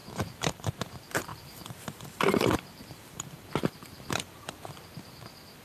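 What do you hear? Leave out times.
Handling noise of a phone held in the hand: scattered light clicks and short rustles.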